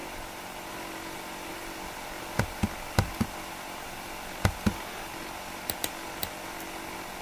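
Computer keyboard spacebar pressed three times, each press a pair of dull knocks, then a few light, sharp mouse clicks near the end, over a faint steady hum.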